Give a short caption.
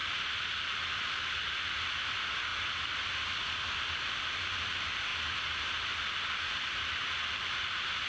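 Loud, steady rush of wind over a GoPro camera in wingsuit flight: an even hiss with a low rumble underneath.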